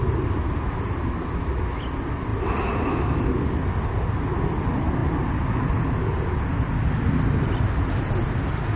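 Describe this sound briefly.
Crickets trilling steadily at one high pitch.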